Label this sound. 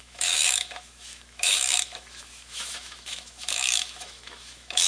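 ratchet wrench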